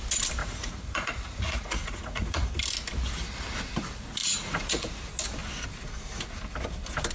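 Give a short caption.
Hand tools on metal in a car's engine bay.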